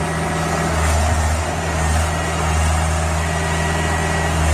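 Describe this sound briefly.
Diesel engine of a tracked excavator running steadily as it works.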